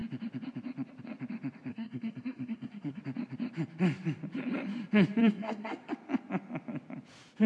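A man laughing low in rapid, even 'ha-ha-ha' pulses, a qigong inner-laughing vibration. It swells into a few louder bursts of laughter about halfway through and again near the end.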